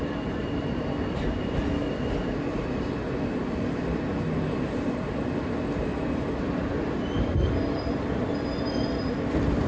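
New York City subway car running, its wheels rumbling steadily on the track, with faint high wheel or brake squeals and a single thump about three quarters through. The train is braking into a station.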